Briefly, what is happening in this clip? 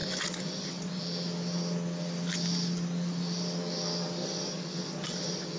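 Sharp, irregular clicks and snaps while pliers unhook a red-bellied piranha held in the hand.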